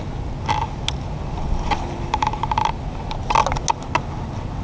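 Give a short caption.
Baitcasting reel clicking and creaking as it is cast and cranked, with scattered sharp ticks and short runs of rapid clicks.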